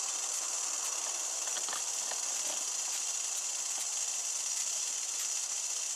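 Wood-gas camp stove burning pellets under a pot of boiling water: a steady hiss with a few faint crackles.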